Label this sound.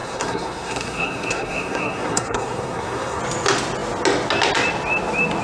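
nuts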